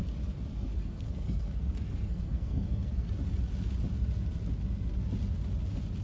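Van driving along a flooded road, heard from inside the cab: a steady low rumble of engine and road noise.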